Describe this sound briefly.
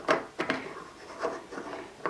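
A Celestron f/6.3 focal reducer being turned by hand onto the threaded rear cell of a Schmidt-Cassegrain telescope: faint, irregular scratching and small ticks as the threads engage and the fingers rub the knurled barrel.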